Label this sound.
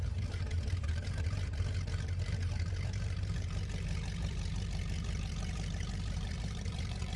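boat engine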